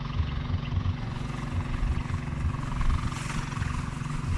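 An engine running steadily: a low, even hum with an irregular low rumble under it.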